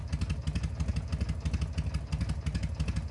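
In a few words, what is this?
motorcycle engine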